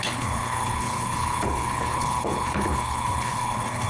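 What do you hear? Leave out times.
Soba noodle-making machine running.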